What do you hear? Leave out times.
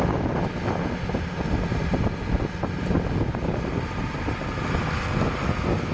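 International 986 tractor's D436 six-cylinder diesel running as the tractor drives across gravel.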